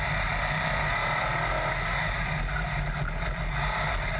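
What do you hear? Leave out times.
Sand rail dune buggy engine running at speed, its note shifting up and down as it accelerates and eases off, under steady wind noise on the open-cage microphone.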